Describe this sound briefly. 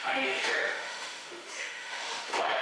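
Indistinct voices in short bursts.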